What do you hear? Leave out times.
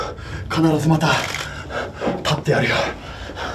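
A man breathing hard in heavy gasps after a wrestling match, broken by a few short voiced groans or words.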